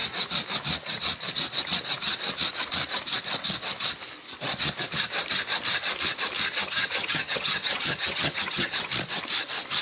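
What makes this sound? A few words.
handsaw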